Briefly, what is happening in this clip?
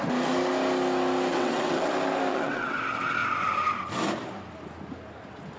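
V8 drag car doing a burnout.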